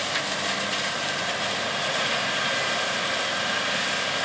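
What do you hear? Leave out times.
CLAAS Lexion 7500 Terra-Trac combine harvesting corn: its Mercedes-Benz OM470 six-cylinder diesel running under load, mixed with the steady whir and whine of the threshing machinery.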